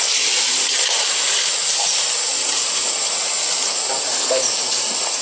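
Steady high-pitched hiss of tropical forest insects droning, with a few faint ticks about a second in.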